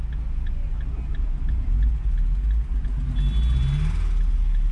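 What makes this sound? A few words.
car engine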